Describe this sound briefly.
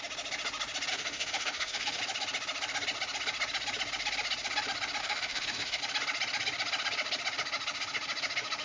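Old treadle fretsaw running, its blade moving up and down in rapid, even strokes as it cuts a pattern through two taped-together sheets of thin pear-wood and sycamore plywood.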